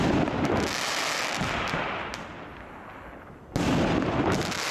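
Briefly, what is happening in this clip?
Aerial fireworks bursting overhead.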